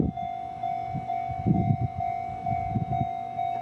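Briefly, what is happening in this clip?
Japanese railway crossing's warning bell ringing on and on in an even, fast repeating clang.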